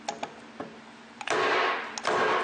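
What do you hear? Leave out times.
Hammer blows on a wooden block, driving the worn anvil out of an Ingersoll Rand Thunder Gun 1/2" air impact wrench's front housing. There are four heavy strikes in two pairs, each ringing on briefly, with a few lighter taps between.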